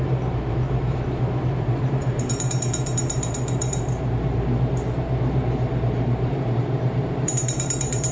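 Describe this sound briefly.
A cockatoo tapping and rattling a small metal bell held in its beak: two single sharp clicks.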